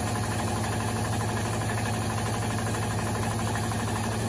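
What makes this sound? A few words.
washing machine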